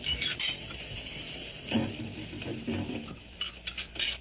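Two drinking glasses clinked together in a toast: a sharp chink with a brief ring about half a second in. Fainter clinks and clatter of glasses and crockery follow.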